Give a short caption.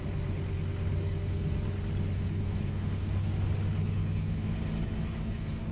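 Scania OmniLink single-deck bus heard from inside the cabin while driving, its engine running steadily under road rumble.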